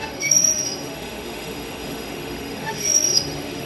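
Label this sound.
train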